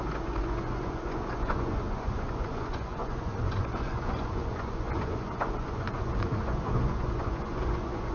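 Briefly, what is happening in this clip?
A vehicle driving slowly over a snow-covered dirt track, heard from inside the cabin: a steady low engine and tyre rumble with scattered light knocks and clicks.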